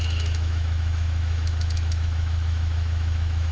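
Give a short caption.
Ratchet spanner clicking in short runs as the alternator's mounting bolts are tightened, over a steady low hum.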